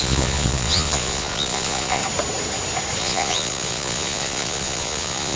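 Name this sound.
bird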